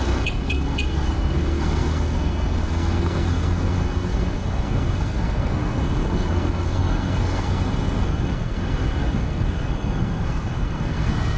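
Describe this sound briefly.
Motorcycle engine running under way through city traffic.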